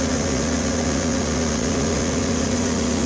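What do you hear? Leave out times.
Skid steer engine running steadily while it lifts against the bulldozer's hardbar on its forks.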